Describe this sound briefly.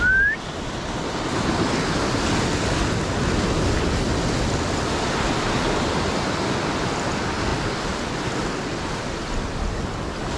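Sea surf breaking and washing over shore rocks in a steady rush.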